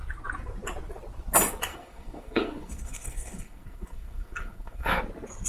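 Scattered light clicks and taps as a power-supply circuit board and metal tweezers are handled on a work mat.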